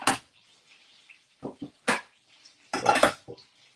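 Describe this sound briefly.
Metal pans and utensils clattering on a kitchen hob as they are handled.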